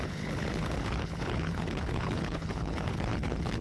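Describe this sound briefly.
BMW F800R's parallel-twin engine running under way.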